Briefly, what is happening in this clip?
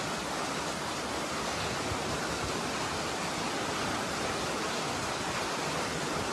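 Fast-flowing floodwater rushing and churning in a torrent, a steady, unbroken noise of water with no change in level.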